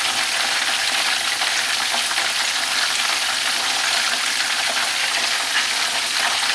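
Hot cooking oil in a wok giving a steady, even hiss, heated and ready for the garlic to go in.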